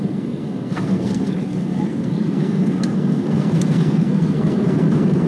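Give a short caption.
Airliner cabin noise on final approach: a steady drone of engines and airflow.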